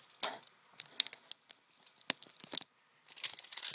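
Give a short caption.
Hockey card pack wrappers torn and crinkled by hand while the cards are shuffled and flicked.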